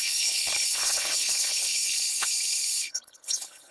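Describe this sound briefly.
Small metal lathe turning an aluminium bar while a drill bit in the tailstock chuck bores into it.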